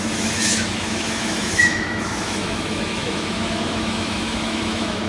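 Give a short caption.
Steady hum of a powered-up Doosan S390L CNC slant-bed lathe standing at rest, made of several steady tones.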